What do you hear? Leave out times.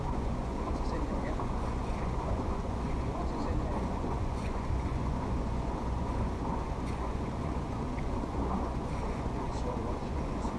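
A narrowboat's diesel engine running steadily at low revs, a low even hum heard from the bow.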